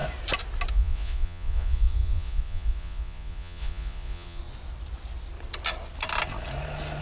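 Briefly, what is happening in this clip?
Electric Krot motor cultivator, its motor fed by a frequency converter, running steadily while pulling a plow through soil, with a low hum and a high steady whine.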